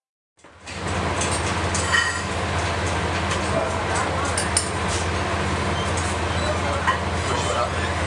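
Busy commercial kitchen starting about half a second in: plates and utensils clinking against each other as food is plated, over a steady low hum.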